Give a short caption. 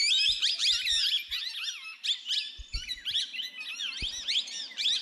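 A flock of plum-headed parakeets chattering and squawking in a dense, continuous chorus of rapid notes.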